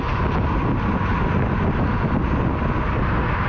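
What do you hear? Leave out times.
Wind buffeting the microphone of a camera on a moving electric scooter: a dense, steady rumble.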